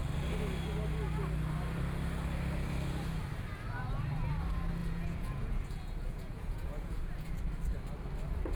Sec., Douyuan Rd., Erlin Township - At the intersection
At the intersection, Entrance in traditional markets, Traffic Sound, Zoom H4n+ Soundman OKM II
Erlin Township, Changhua County, Taiwan, January 2014